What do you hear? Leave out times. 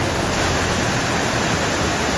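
Steady rushing of a fast-flowing river in flood, high after rain.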